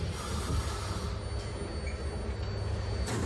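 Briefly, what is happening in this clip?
Inside a 2020-21 Kawasaki R211A subway car, the tone of its Alstom IGBT-VVVF traction inverter fades out early as the train slows, leaving a low rumble of the running gear.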